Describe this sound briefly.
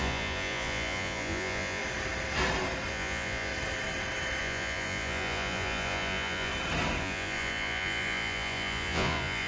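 Baldwin 2-8-0 steam locomotive Sierra Railway No. 28 standing still under steam, with a steady hiss of steam and a faint high whine.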